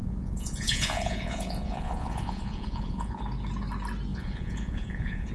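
Tomato-pickle brine pouring from a glass jar into a glass mug. The pour starts about a second in, and its pitch rises steadily as the mug fills.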